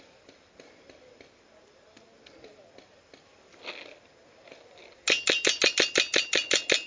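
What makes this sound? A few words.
paintball marker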